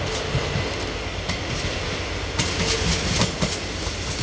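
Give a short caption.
Diesel railbus approaching, its engine humming under a faint steady whine, with sharp clacks from the wheels crossing rail joints and points, growing slightly louder.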